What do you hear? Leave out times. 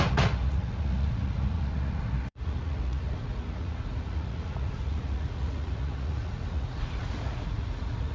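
Pot of saluyot (jute-leaf) soup at a rolling boil, a steady low rumble.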